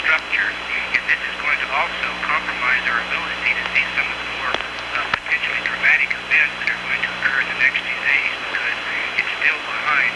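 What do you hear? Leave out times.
An astronaut's voice coming over the space-to-ground radio link, thin and narrow-band, with a steady low hum beneath it.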